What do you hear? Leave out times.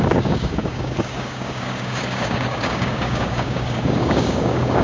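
Wind buffeting the microphone over choppy water splashing around a small inflatable boat.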